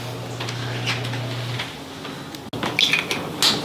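Eggs frying in oil in a stainless steel pan: two sharp pops of spitting fat, about half a second apart, near the end. Before them there is a faint steady low hum.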